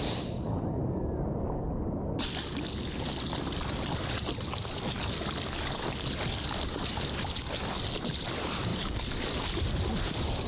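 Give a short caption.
Sea water rushing and splashing around a surfboard while surfing, heard close up at water level.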